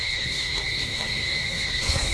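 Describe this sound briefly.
Steady high chirring of crickets.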